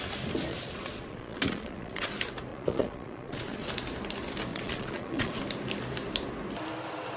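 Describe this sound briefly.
Paper rustling and crinkling as hands sort through shredded-paper box filler and handle a paper-wrapped parcel, with irregular clicks and some tearing as the paper wrapping is opened.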